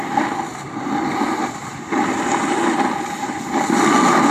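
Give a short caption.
Snowboard sliding and scraping over packed snow, with wind rushing over the pole-mounted camera's microphone.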